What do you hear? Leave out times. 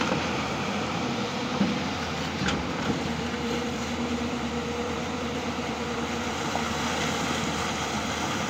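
Hyundai R220-9S hydraulic excavator's diesel engine running steadily under load while its bucket digs through a shallow rocky riverbed, with water churning and splashing around the bucket and a few knocks of stone against the steel.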